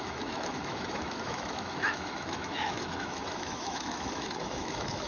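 Steady rumbling road noise of bullock carts rolling along a paved road, with brief faint shouts about one and a half and two and a half seconds in.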